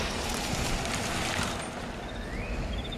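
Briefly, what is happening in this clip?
Forest ambience.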